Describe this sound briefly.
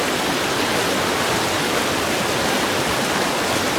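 Fast-flowing creek rushing over rocks and riffles: a steady, even rush of water.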